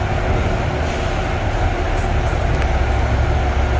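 Otis cargo lift car travelling down between floors: a steady low rumble with a faint hum.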